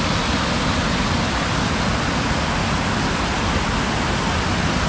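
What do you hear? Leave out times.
Creek water pouring over a small waterfall: a steady, even rushing that does not change.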